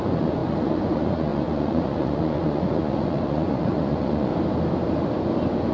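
Jet airliner cabin noise in cruise flight: a steady, low rushing drone of engines and airflow heard through the fuselage.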